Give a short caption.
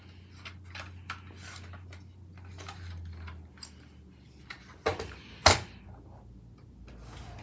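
Small clicks and rattles of a toy model Corvette C8 being turned over in the hands.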